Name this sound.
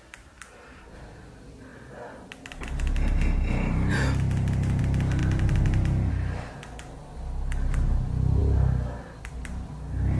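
bed massager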